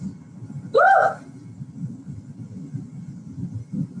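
A single short, high-pitched vocal yelp from a woman about a second in, its pitch rising and falling, over a low steady hum.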